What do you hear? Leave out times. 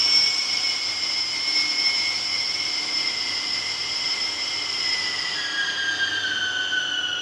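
Eerie whistling in an underground station waiting room: air still moving after an express train has passed through the tunnel.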